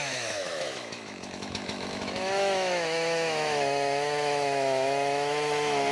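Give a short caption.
Echo two-stroke gas chainsaw revving. It gives a few quick rising-and-falling throttle blips.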